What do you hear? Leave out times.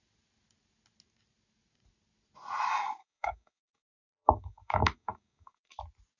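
Plastic figure and its plastic display base being fitted together by hand.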